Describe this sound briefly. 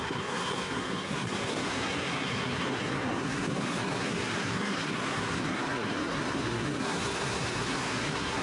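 Small sea waves breaking and washing onto a pebble shore, a steady rushing wash, with wind blowing on the microphone.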